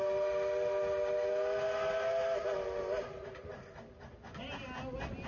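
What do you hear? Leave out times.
Steam whistle of coal-fired steam locomotive Dollywood Express #70, blown in three long blasts run almost together, each a steady chord of several notes.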